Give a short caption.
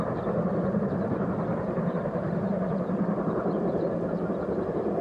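Steam locomotive 01 202, a DRG class 01 Pacific, working a passenger train at a distance.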